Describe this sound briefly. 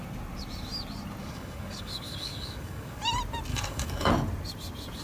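Stray tabby-and-white cat meowing for food.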